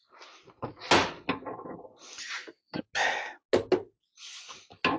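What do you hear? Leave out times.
Scattered knocks and clicks of tools and metal parts being handled at a car's hatch striker.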